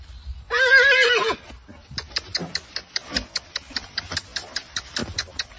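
A stallion whinnies once, a loud wavering call of under a second, about a second in. Then comes a quick, uneven run of sharp hoof clicks and thuds on the ground as the horse moves and bucks.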